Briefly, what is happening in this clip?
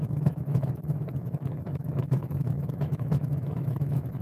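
Rumbling road noise with rattling from a loaded bicycle and trailer riding along an asphalt road.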